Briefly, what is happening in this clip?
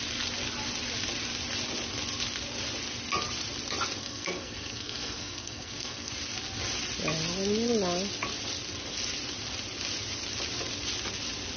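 Yakisoba noodles, cabbage and carrot sizzling in a hot frying pan as they are stirred and tossed with a wooden spatula: a steady frying hiss with occasional sharp taps of the spatula against the pan.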